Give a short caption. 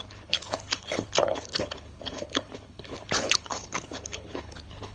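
Close-miked eating by hand: crunching and chewing of fried tilapia, rice and crisp stir-fried bok choy stems, with wet mouth clicks and smacks in an irregular run.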